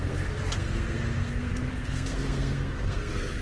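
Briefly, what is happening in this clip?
Motor traffic.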